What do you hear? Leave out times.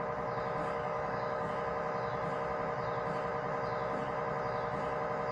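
GE MRI scanner's gradient coils running an axial T1 fast spin echo (FSE-XL) sequence: a loud, steady, buzzing drone of several stacked tones.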